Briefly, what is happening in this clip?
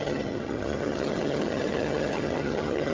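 Double-stack intermodal freight train rolling past.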